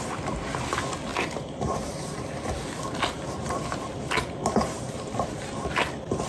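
Gloved hands squeezing and kneading damp glutinous rice dough in a stainless steel bowl: soft squishing with scattered light clicks at irregular moments.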